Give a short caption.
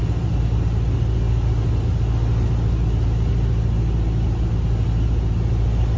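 Cessna 172SP's four-cylinder Lycoming engine and propeller at full power for takeoff and climb-out, heard from inside the cabin as a loud, steady drone.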